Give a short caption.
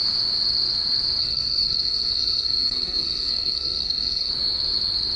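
Crickets singing in a steady high-pitched chorus.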